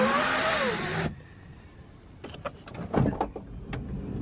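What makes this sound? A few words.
sliding door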